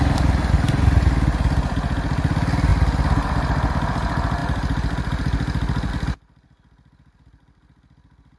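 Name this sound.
noise and birds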